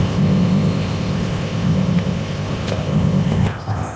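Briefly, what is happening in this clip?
Rumbling background noise of a large indoor sports hall.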